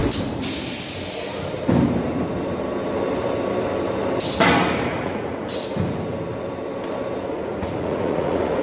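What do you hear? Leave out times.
Automatic silage packing machine working through its cycle.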